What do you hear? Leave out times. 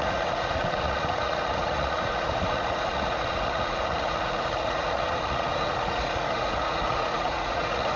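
Small motorized-bicycle engine running steadily at cruising speed.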